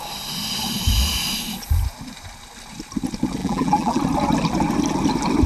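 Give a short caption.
Scuba diver breathing through a regulator underwater.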